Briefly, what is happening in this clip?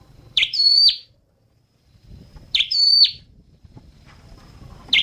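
Tailorbird singing.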